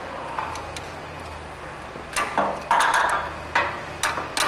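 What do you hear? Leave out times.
Steel car-wash conveyor chain and hand tools clanking: scattered sharp metal clicks and knocks as the chain links are handled to take a pin out.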